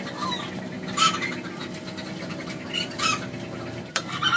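Chickens clucking a few short times in the background, over a steady low hum.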